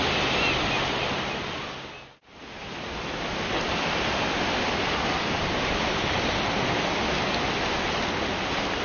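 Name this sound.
wind and waves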